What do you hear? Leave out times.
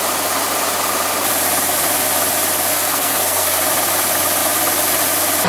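Yanmar combine harvester's engine running steadily while its unloading auger pours threshed rice into a truck bed, with a hiss of falling grain.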